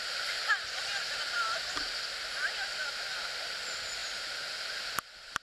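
Steady rushing of a shallow, rocky river, with faint voices over it. The sound cuts off suddenly about four and a half seconds in, followed by a couple of clicks.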